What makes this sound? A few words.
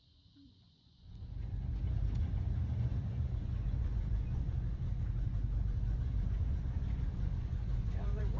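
airboat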